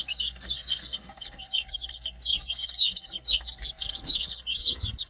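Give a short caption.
A brood of day-old meat-bird chicks peeping constantly, many short high peeps overlapping at once.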